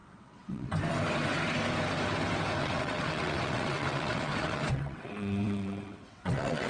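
Samsung front-loading washing machine taking in water: the inlet valve opens suddenly about a second in with a steady rush of water, shuts off briefly around five seconds in, and opens again a moment and a half later.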